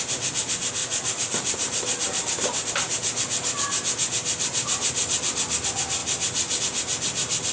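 Stovetop pressure cooker of dal on a gas burner, hissing steam in an even pulse of about six to seven beats a second. A few light clicks come from a plastic spice container being handled.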